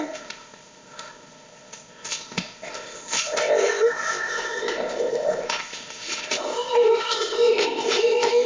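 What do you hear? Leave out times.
Two long, drawn-out whining cries held at a nearly steady pitch.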